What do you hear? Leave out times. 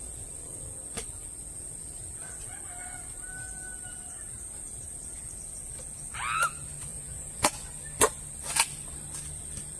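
A rooster crows in the distance and chickens give short calls.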